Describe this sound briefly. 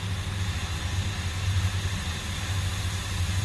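John Deere S670i combine harvester running steadily: a deep, even engine drone with faint steady whines above it.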